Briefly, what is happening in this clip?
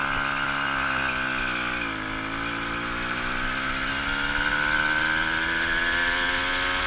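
A motorized bicycle's small engine running under way.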